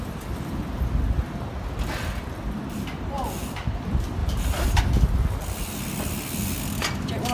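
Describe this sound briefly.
Bicycle freewheel hub ticking as the rider coasts, over a low rumble.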